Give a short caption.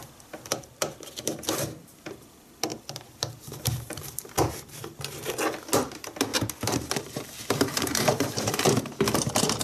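Irregular clicks, knocks and rustles of objects being handled on a kitchen counter, with a slow cooker's black power cord being pulled out and plugged in.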